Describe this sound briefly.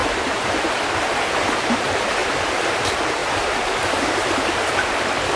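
Steady rushing of a flowing stream.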